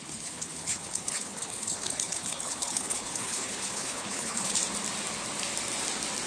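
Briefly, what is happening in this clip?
Steady rain falling and dripping on the pavement and the bus terminal's canopy.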